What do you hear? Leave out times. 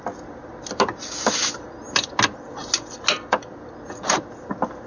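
Metal socket and wrench clinking and tapping against engine bolts and parts while trying to fit a bolt.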